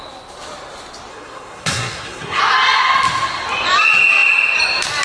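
Indoor volleyball struck hard with the hand in a serve: a single sharp smack about two seconds in, echoing in the gym. It is followed by a burst of loud shouting voices as the rally starts.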